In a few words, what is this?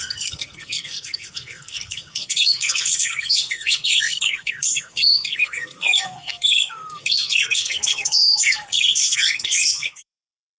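budgie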